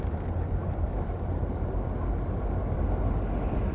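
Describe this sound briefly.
Steady wind rumble on an action-camera microphone beside a canal.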